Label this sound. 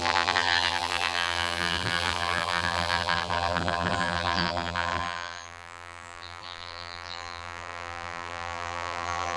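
freight train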